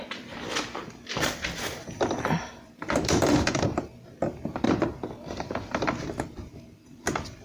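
Thin plastic panels of a snap-together cube cabinet knocking and clattering as a floor panel is fitted into its plastic corner connectors. It comes as a string of irregular thunks, the loudest about three seconds in.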